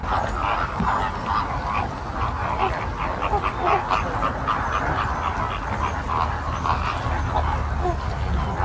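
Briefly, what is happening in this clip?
A large flock of water birds calling without pause: a dense chatter of goose-like honking calls.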